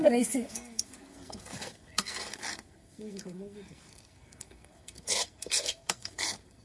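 A utensil stirring thick pitha batter in a steel bowl, scraping and clinking against the metal. There are sharper knocks about two seconds in and a louder cluster of them near the end.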